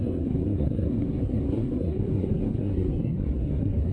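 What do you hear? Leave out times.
Single-cylinder dual-sport motorcycle engine running at a steady speed while riding a gravel trail, heard from the handlebar-mounted camera with wind rush and rattling mixed in.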